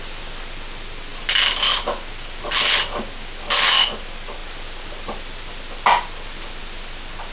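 A wrench turns the bolt of a flywheel puller on a Derbi moped engine, giving three short metallic bursts about a second apart. A single sharp metallic click follows about five and a half seconds in.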